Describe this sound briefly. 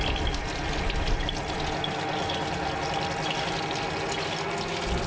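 Kitchen tap running hard into a stainless steel sink, the stream splashing off a plate held under it to rinse it.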